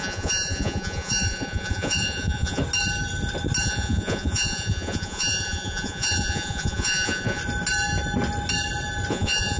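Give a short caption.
MBTA commuter rail train: a low diesel rumble under steady tones.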